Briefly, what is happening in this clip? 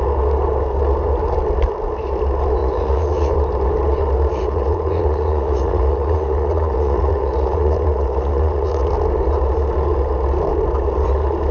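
Steady wind and road rumble while riding.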